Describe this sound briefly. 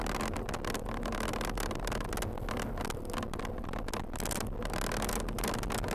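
Loud, steady wind buffeting on a bike-mounted action camera's microphone, from riding downhill at about 15 to 22 mph, with rapid flutter.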